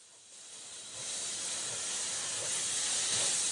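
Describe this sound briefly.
Steam hissing from an Andrew Barclay fireless steam locomotive.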